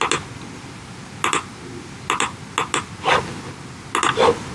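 Computer pointer clicks: short, sharp clicks, many in close pairs, coming every second or so while a colour is picked in a drawing program, against near silence.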